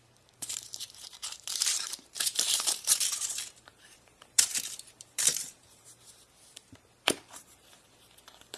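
Foil wrapper of a Kinder Surprise chocolate egg being torn and crinkled by hand for a few seconds, followed by a few sharp snaps and clicks as the egg and its plastic toy capsule are opened.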